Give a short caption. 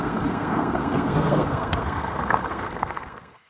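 An electric bike riding along a gravel road: a loud, even rolling noise of tyres and wind on the microphone, with scattered clicks of loose stones.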